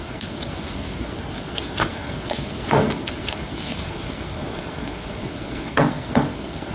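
Scissors snipping through cardstock: a few faint, short snips spread out, several close together in the middle and two more near the end.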